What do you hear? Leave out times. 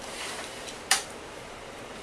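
Scattered light plastic clicks and taps as a 5x5 puzzle cube is picked up and handled.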